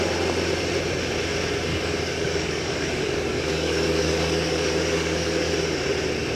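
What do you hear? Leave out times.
Sport motorcycle engine running at a steady cruise, with wind rushing over the microphone.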